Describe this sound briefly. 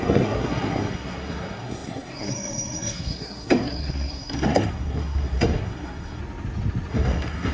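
Front-loading garbage truck's diesel engine running as its automated arm picks up a wheeled trash cart and tips it into the carry can.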